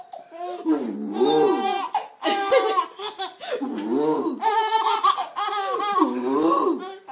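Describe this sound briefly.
Two babies laughing together in repeated short bouts of giggles, one after another with brief breaths between.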